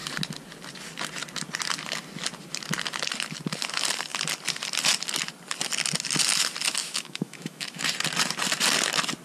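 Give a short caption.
Paper gift wrap crinkling in irregular crackles as a small wrapped package is handled and opened by hand.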